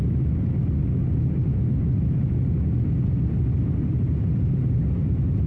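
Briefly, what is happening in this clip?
Steady low rumble of an Airbus A320 airliner's engines and airflow heard inside the cabin at a window seat, during the descent on approach to landing.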